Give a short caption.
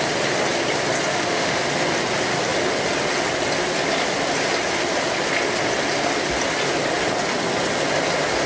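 Kinetic sand crumbling and being pressed, a steady, dense crackling that does not pause.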